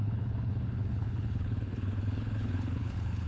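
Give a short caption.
ATV (quad) engine running at a steady riding pace.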